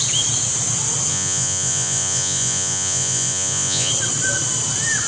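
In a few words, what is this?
insects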